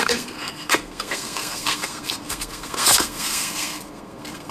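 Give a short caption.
Cardboard packaging and a moulded paper-pulp case handled by hand during unboxing: scattered rustles, slides and scrapes of paperboard.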